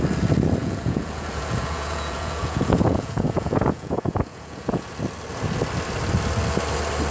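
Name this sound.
tractor engine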